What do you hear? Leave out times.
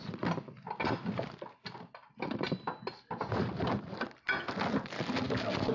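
Irregular clattering and rustling from things handled close to the phone microphone.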